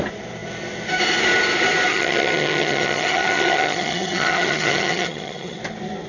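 Bandsaw cutting through a thick log blank as the blank is turned on a circle-cutting jig, a steady whir with a thin whine. It is louder from about one to five seconds in while the blade is under load, then eases off.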